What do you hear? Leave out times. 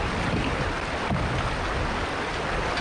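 Steady rush of river current running through a shallow riffle, with several dull knocks.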